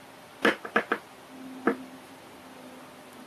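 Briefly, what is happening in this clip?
Metal tweezers tapping and clicking on a tabletop while picking up tiny surface-mount LEDs: about ten sharp, separate clicks at irregular intervals.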